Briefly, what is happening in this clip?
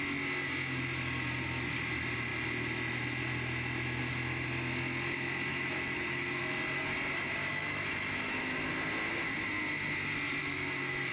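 Modified race car's V8 engine at speed, heard from inside the cockpit, loud and continuous. Its pitch climbs and drops several times as the driver gets on and off the throttle through the laps, over a steady hiss of wind and road noise.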